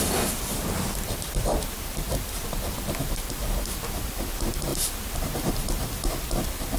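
Hand lettering on drawing paper: faint, irregular scratches and small taps of the pen tip as words are written, over a steady low hum.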